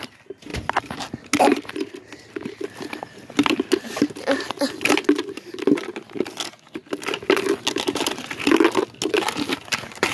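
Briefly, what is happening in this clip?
Scattered clicks, knocks and rustles of plastic Easter eggs and a plastic bucket being handled, with steps on bark mulch, under low muttering voices.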